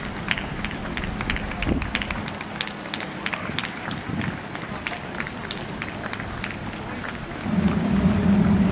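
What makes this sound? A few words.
train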